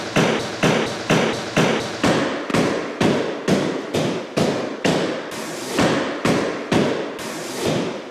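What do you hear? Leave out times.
A looped beat built from demolition sounds.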